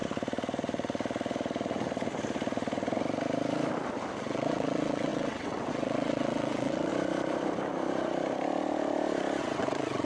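Dirt bike engine running under throttle while riding up a dirt trail climb. The engine note dips briefly twice, about three and a half and five and a half seconds in, then picks up again.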